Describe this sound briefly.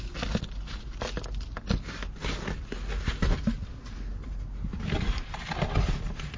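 Rustling, scraping and irregular soft thumps of bedding, a pillow and a stiff black window-cover panel being moved about by hand in a truck's back seat.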